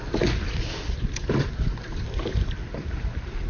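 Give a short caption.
Scattered knocks and thumps of handling and moving about on a bass boat's deck, with fishing rods and gear bumping the hull, a dozen or so at uneven intervals over a steady low background noise.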